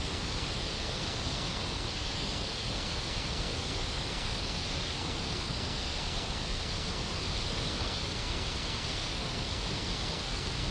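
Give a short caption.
River water pouring over a concrete dam and crashing into white water and rapids below, a loud, steady rush of falling water.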